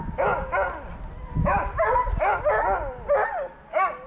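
Harnessed Siberian huskies yipping and whining in a rapid string of short calls that rise and fall in pitch: the excited noise of sled dogs held at the start line during the countdown.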